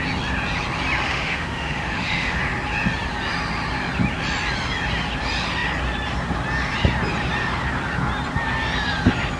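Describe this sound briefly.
A large flock of waterbirds calling continuously, many overlapping calls at once.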